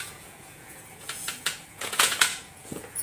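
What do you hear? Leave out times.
Slate pencil sticks clicking and clattering against one another and a steel tray as they are handled.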